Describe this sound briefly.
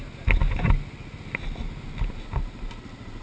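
Off-road vehicle engines idling at a standstill: a low, steady rumble broken by irregular short knocks.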